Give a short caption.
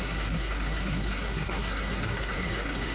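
Toyota Dyna 130 HT truck's diesel engine idling steadily, heard from inside the cab, with a few light knocks from hands handling things in the cab.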